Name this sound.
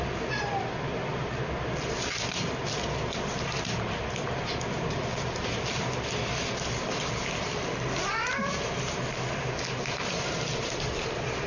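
kitten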